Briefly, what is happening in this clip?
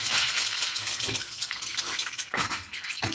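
Food sizzling and crackling in a frying pan, which the teacher guesses is eggs being cooked, heard through an open microphone on a video call.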